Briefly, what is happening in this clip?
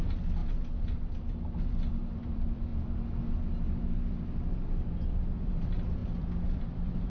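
Coach engine and tyre rumble heard from the front of the bus cabin while driving.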